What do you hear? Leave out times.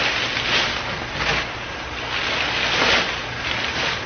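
Large clear plastic wrapping bag crinkling and rustling as it is pulled and gathered by hand, in irregular swells.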